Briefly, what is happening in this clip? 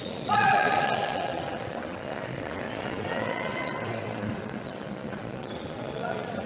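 Table tennis balls clicking on tables and bats, over a steady hubbub of voices in a large sports hall.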